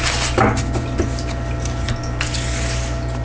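Oracle cards being spread out in a fan across a velvet cloth: a quick swish of sliding cards near the start, then a shorter one about half a second in.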